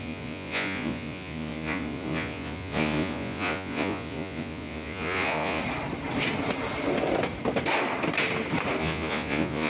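Shipboard plate freezer being clamped shut by its press on the factory deck: metal knocks and clanks from the frosted freezer plates over a steady machinery hum.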